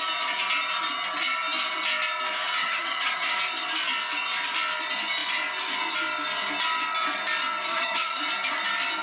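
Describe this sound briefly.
Many large cowbells worn by a passing herd of cattle clanging together without a break, a dense jangle of overlapping bell tones.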